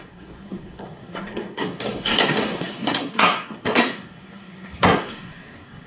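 A series of irregular clicks, knocks and clatters from parts being handled on top of a Vespa PX scooter's frame, with the sharpest knock about five seconds in.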